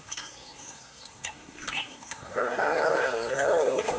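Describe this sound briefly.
African wild dogs at a fresh impala kill, giving short high-pitched squeaking twitters throughout.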